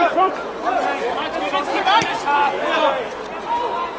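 Indistinct voices of spectators and players chattering and calling out around a football pitch, with a single sharp knock about two seconds in.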